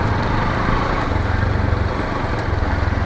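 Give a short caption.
Motorcycle engine running steadily, heard from the rider's own bike while riding.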